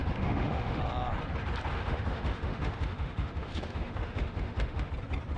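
Fishing boat's engine running steadily with a low, pulsing hum.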